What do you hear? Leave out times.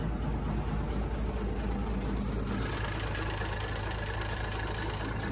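Komatsu WA180 wheel loader's diesel engine running steadily with a rod knock, the failure that has finished the engine.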